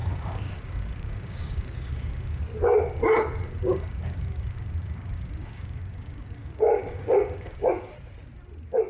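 A dog barking in short, evenly spaced runs, three barks about two and a half seconds in, three more about six and a half seconds in and two near the end, over a steady low outdoor rumble.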